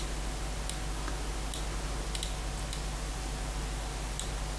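Scattered sharp clicks of a computer mouse, about eight in all, two of them in quick succession about two and a half seconds in, over a low steady hum.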